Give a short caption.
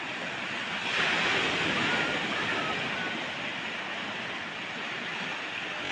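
Sea surf breaking and washing up a pebble beach.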